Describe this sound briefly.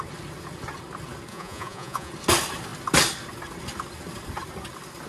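Steel wheels of a pedal-powered railway bike rolling along the rails with a steady rumble, and two pairs of sharp clacks as the wheels cross rail joints.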